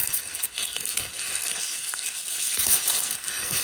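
Wild garlic (ramsons) leaves rustling and stems snapping as they are picked by hand at ground level: a faint rustle with several sharp snaps, the loudest a little over a second in.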